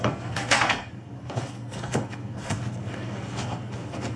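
Unpacking noises: foam packing and cardboard being handled and shifted in a box, a string of short scrapes and rustles, the loudest just under a second in, over a faint steady low hum.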